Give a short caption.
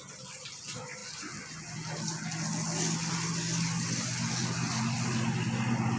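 A motor hums steadily.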